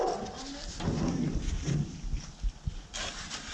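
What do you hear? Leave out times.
Sheet-metal charcoal oven being worked by hand.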